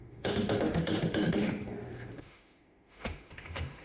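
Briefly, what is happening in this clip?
Stainless steel perforated sheet being cut on a hand-lever bench shear.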